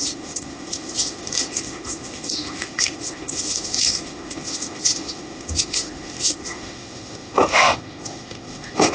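Smoked chicken being pulled apart by gloved hands: faint, irregular tearing and crackling of the meat. Near the end come two sharper strokes, a knife cutting through the chicken onto a wooden board.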